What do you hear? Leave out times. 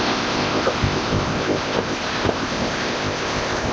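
Boat under way: the engine runs steadily under a constant rush of water along the hull, with wind buffeting the microphone.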